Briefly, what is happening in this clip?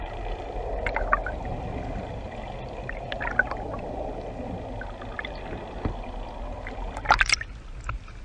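Seawater sloshing and gurgling around an action camera held at and just under the surface, heard through its waterproof housing.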